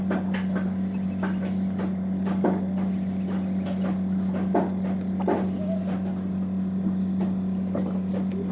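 Spinning reel being cranked, giving soft irregular clicks and two sharper clicks about halfway through, over a steady low hum.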